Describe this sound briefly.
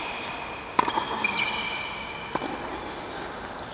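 A long tennis rally on a hard court.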